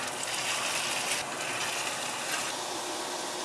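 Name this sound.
deep frying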